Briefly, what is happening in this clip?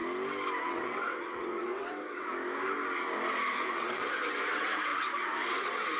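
A car spinning its tires on pavement, with tires screeching without a break.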